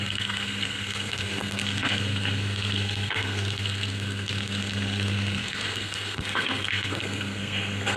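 Boiled salted fish sizzling in a little oil in a wok, with a metal spatula scraping and clicking against the pan now and then as the pieces are turned.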